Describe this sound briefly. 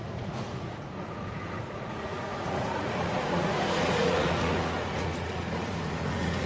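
A motor vehicle passing on the street.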